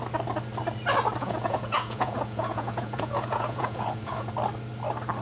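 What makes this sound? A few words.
rooster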